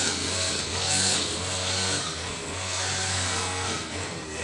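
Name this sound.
engine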